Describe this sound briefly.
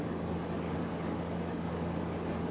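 Cabin noise of a high-wing turboprop airliner in level flight: a constant low propeller hum over a steady hiss of engine and airflow.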